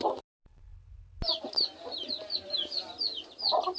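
Newly hatching duckling peeping: a quick run of short, high, falling cheeps, about four or five a second. Near the start the sound cuts out for about a second.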